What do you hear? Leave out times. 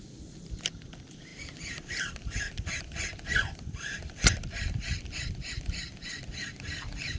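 A 2000-size spinning reel being cranked on the retrieve.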